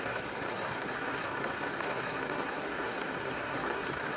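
Predator 4375 portable gasoline generator running at a steady speed, loaded by the J2 Ice Ripper that it powers.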